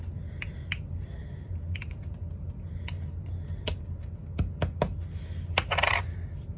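Small container of loose highlighter powder handled and tapped to get some powder out: scattered light clicks and taps, with a short rustle near the end.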